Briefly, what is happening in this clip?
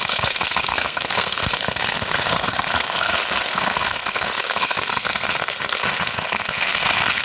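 Fireworks fired from a handheld firework tube, a dense, unbroken rapid crackling and popping of burning shots and crackling ground fireworks.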